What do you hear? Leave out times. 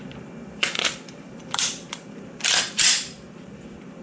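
Glock 27 pistol being handled: a scattered series of sharp clicks and clacks.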